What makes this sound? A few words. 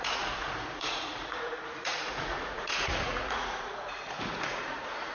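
table tennis ball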